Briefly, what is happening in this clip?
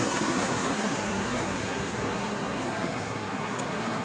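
City street traffic: passing vehicles give a steady wash of engine and tyre noise.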